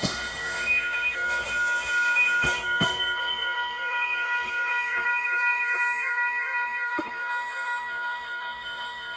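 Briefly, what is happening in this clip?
Covered hopper cars of a Union Pacific grain train rolling past, steel wheels clacking and rumbling over the rails.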